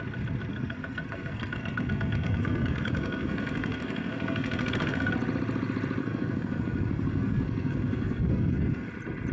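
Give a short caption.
Kubota ZT155 single-cylinder diesel engines of two-wheel tractors running under load as the tractors haul sacks of rice through deep mud.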